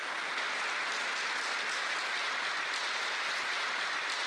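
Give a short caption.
The last note of a flute-and-strings chamber quartet dies away.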